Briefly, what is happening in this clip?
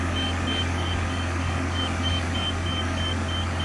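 Self-propelled modular transporter carrying a yacht, its power-pack engine running with a steady low drone while its travel warning beeper sounds a continuous run of rapid, high-pitched beeps as it moves.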